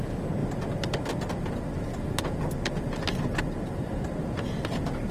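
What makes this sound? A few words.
wind and rain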